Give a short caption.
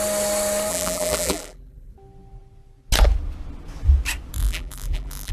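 Camera sounds.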